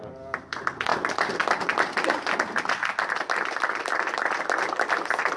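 Audience applauding: dense clapping that starts about half a second in and holds steady.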